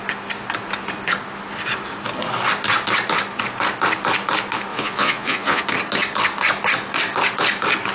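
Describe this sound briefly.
Metal spoon stirring breadcrumbs, seasoning and egg in a plastic bowl.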